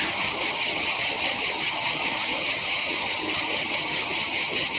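Steady high-pitched chorus of insects, crickets, keeping up an even hiss with no break.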